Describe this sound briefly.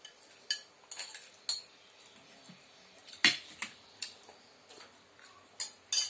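Metal spoon and fork clinking and scraping on a metal plate and bowls during a meal, in scattered sharp clinks.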